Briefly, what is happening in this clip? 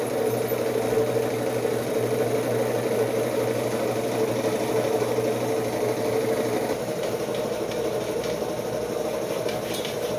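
Steady mechanical hum of an engine running.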